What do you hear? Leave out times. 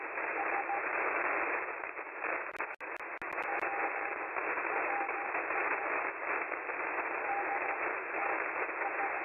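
Shortwave receiver audio in upper-sideband mode: a steady hiss of band static, with a faint Morse code tone keyed in dots and dashes beneath it. This is an unidentified CW signal near 8000 kHz.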